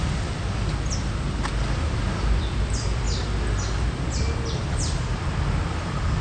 GRABACIÓN STEREO, TASCAM DR-40 REALIZADO POR: JOSÉ LUIS MANTILLA GÓMEZ
20 June, 13:25